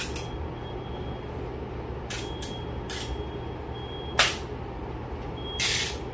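Several brief rustling hisses from handling new slippers and their plastic packaging, with one sharper click about halfway through.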